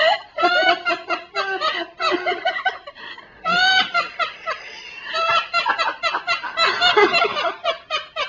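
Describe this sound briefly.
Monk parakeet imitating human laughter: long runs of rapid, high-pitched laugh-like calls, broken by a few short pauses.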